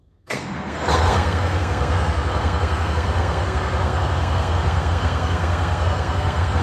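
Cummins NHC 250 six-cylinder diesel engine of an M817 5-ton 6x6 military truck running, a deep pulsing rumble that swells about half a second in and then settles into a steady run.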